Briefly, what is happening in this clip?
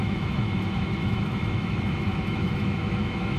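Steady cabin noise of a Boeing 777-300ER on descent, heard from a window seat beside its GE90 engine: a low rumble of engine and airflow with several thin, steady whining tones above it.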